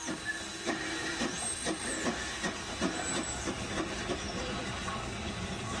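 Steam tank locomotive moving slowly: a steady hiss of steam with regular chuffs or knocks of the running gear, about two or three a second, and a few brief high thin squeals above them.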